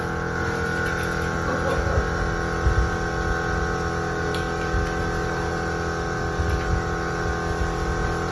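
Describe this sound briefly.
A steady hum made of several held tones.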